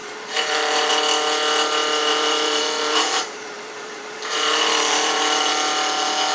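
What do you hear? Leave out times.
A wood lathe runs with a steady hum while a gouge takes repeated cuts across the face of the spinning wooden blank. There are about seven cutting passes, each a loud scraping hiss with a ringing tone, with short pauses between them; the last two passes are softer and longer.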